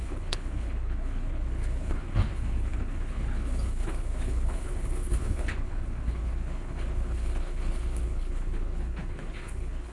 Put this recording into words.
Walk into the Station platform, Station Message Broadcast